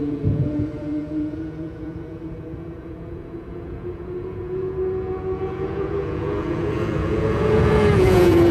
Brands Hatch GP Circuit, West Kingsdown, Longfield, UK - WSB 2003 ... Supersports ... FP ...
WSB 2003 ... Supersports ... free practice ... one point stereo to minidisk ... date correct ... time not so ..?